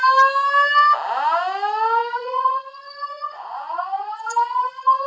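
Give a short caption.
Voice evacuation fire alarm speakers sounding a whoop alert tone.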